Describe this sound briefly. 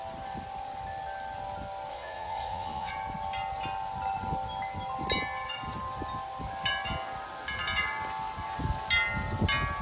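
Metal tube wind chime ringing again and again in gusty storm wind, its tones overlapping and hanging on between strikes.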